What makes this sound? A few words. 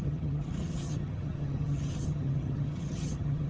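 clay rib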